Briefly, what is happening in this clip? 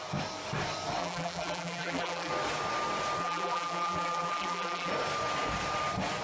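Vacuum cleaner motor running steadily with a high whine, and a few knocks as the nozzle bumps along the floor.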